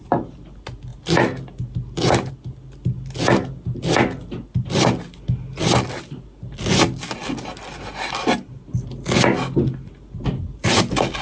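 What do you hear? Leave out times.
Kitchen knife slicing banana blossom.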